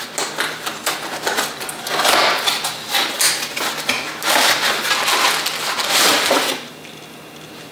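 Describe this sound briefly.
Cardboard product box and its inner packaging being handled and unpacked: irregular rustling, scraping and light knocks of cardboard, plastic and paper.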